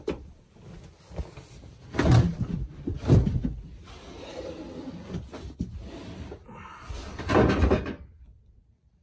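Wooden bed platform being lifted on gas-strut bed lifts, with wooden knocks and thumps. The loudest knocks come about two, three and seven and a half seconds in.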